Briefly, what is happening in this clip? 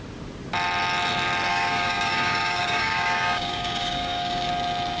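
Small portable thermal label printer printing and feeding out a label.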